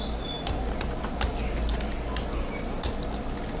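Typing on a computer keyboard: irregular keystroke clicks, a few every second, over a steady low hum.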